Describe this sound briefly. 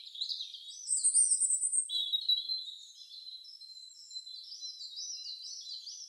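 Several birds singing at once: a busy mix of high chirps, rapid trills and warbling phrases, with a thin steady high tone running underneath. All of it is high-pitched, with no low sound at all.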